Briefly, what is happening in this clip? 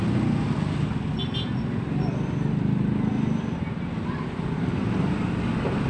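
Street traffic: the engines of motorcycles and motorcycle-sidecar tricycles running steadily and swelling as they pass close by, with people talking among them.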